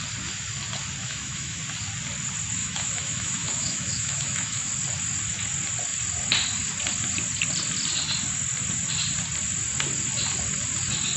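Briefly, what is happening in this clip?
Dusk insect chorus: a steady, high, continuous chirring, with a few sharp snaps now and then.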